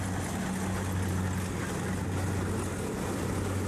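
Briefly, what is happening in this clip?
Kubota DC-70 rice combine harvester's diesel engine running steadily under load while it cuts and threshes rice.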